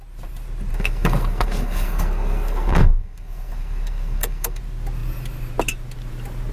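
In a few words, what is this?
car engine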